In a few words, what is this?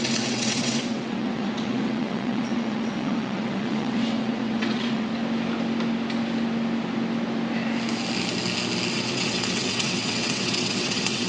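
welder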